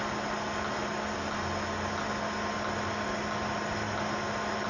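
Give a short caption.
Steady hiss and hum of a Miller Dynasty inverter TIG welder's arc on a titanium seat-tube joint turning in a small motor-driven rotary fixture, with faint regular ticking throughout.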